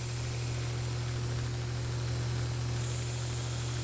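Grizzly knife buffer-grinder's belt sander running with a steady motor hum while a steel broadhead blade is ground on its worn 220-grit belt, a hiss of grinding that gets brighter about three seconds in as the blade throws sparks.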